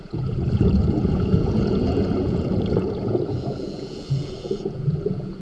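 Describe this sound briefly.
Scuba diver breathing underwater through a regulator, heard through the camera housing: hissing inhalations alternate with long, low rumbling bursts of exhaled bubbles. The breathing comes in several separate stretches.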